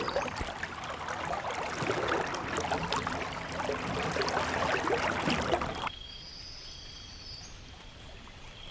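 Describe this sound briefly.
Water-and-nature ambience.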